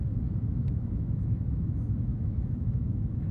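Steady low rumble inside the cabin of an Airbus A340-300 on approach: its four CFM56-5C4 engines and the airflow over the wing with the flaps extended.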